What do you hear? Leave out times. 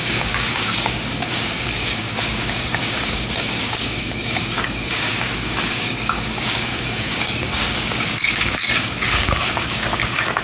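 Jindo dog nibbling and chewing a lettuce leaf: faint, irregular crisp crunches and tearing sounds.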